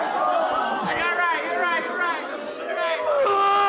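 Several voices of people gathered close, chattering, laughing and crying out without clear words, with a man's long, held cry near the end, from a man who has just been dropped by a body punch and is lying on the floor in pain.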